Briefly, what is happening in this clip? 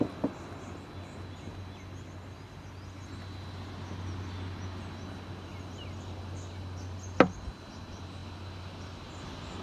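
Outdoor ambience: a steady low rush with a faint, steady high whine and scattered faint chirps. Sharp knocks break through.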